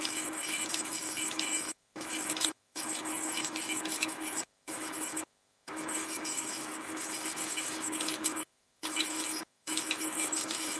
Sound effects > Other
DV audio artifacts
Artifact/error sounds of a damaged part of a DV video cassette. Played back using the Sony HDV FX-1. Audio capture done via Blackmagic Design Decklink Studio 4K
artifact, DV, glitch, noise, tape